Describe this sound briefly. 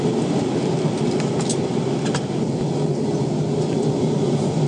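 Steady cabin noise inside an Airbus A320-232 airliner on descent, a low even rumble of engines and airflow heard from a window seat over the wing.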